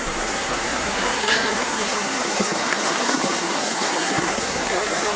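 Fast river water rushing and churning over boulders in a riffle, a steady close rush.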